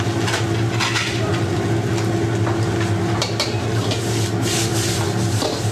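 Noodles sizzling and being stir-fried in a wok, with a metal ladle and spatula scraping and clanking against the pan several times over a steady low hum.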